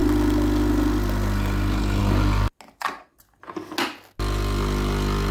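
Electric coffee machine's pump running with a steady, loud hum. It cuts off about two and a half seconds in and starts again after a short break with a few brief sounds.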